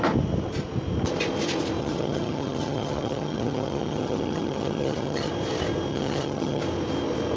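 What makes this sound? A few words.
mortar scraping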